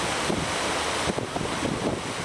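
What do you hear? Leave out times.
Steady rushing noise of wind and water from a moving boat.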